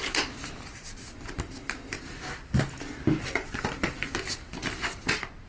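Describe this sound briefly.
Pokémon trading cards and a foil wrapper being handled: light crinkling and rustling with scattered soft clicks.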